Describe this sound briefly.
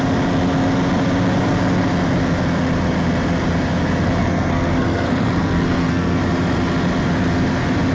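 Single-engine light aircraft's piston engine and propeller heard from inside the cabin: a loud, steady drone over rushing air noise.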